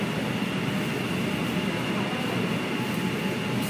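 Metro train braking into the station behind platform screen doors: a steady rumble with a thin high whine, both cutting off with a click near the end as the train comes to a stop.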